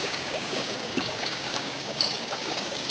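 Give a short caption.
Sea water lapping and splashing close by, a steady wash broken by a few sharp slaps.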